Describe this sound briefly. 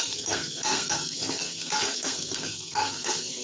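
Sliced onions frying and sizzling in oil in a kadhai, while a steel slotted spoon stirs them and scrapes against the pan, giving frequent irregular clinks and scrapes.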